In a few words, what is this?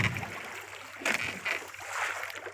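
water splashing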